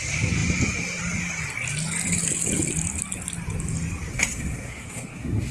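Motorised plastic walking toy buffalo whirring and rattling in shallow seawater, with a low hum that wavers up and down in pitch, over small waves washing across the sand.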